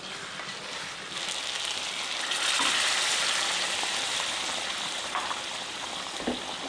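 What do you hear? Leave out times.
Pieces of ilish (hilsa fish) sizzling in hot mustard-oil spice paste in a metal wok, with a metal spatula clicking and scraping against the pan now and then.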